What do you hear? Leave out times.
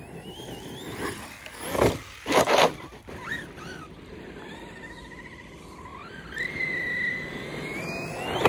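Rival MT8 RC monster truck's brushless motor whining, its pitch rising and falling with the throttle. Several sharp knocks come through, the truck landing jumps.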